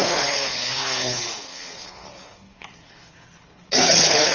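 Toddler blowing raspberries, buzzing his lips while humming so the pitch wavers up and down like a little motor: one long raspberry at the start and a shorter one near the end.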